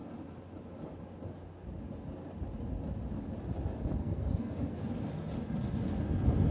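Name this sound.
tractor engine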